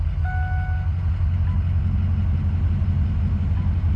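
Ford 6.0 Power Stroke V8 turbo diesel idling with a steady low rumble, heard from inside the cab. A dashboard warning chime sounds once about half a second in.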